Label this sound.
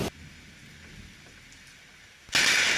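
thunder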